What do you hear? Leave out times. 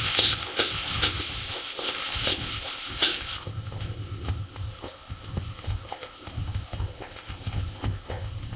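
Pounded garlic, dried anchovies, chilli and sliced onion sizzling as they fry in hot oil in a wok, with now and then a sharp tick or scrape of a metal spatula against the pan.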